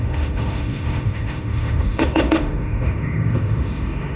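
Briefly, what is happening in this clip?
PVC pipes and fittings being handled and pushed together.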